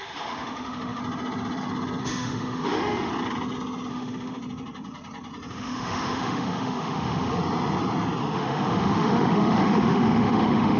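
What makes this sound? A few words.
truck engine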